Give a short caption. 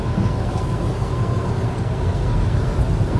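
Steady low rumble of a car's engine and tyres heard from inside the cabin while it moves slowly in heavy traffic.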